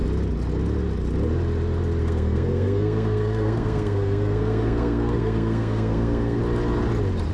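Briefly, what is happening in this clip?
Rally car engine heard from inside the car, pulling hard. Its pitch climbs and drops again and again with throttle and gear changes.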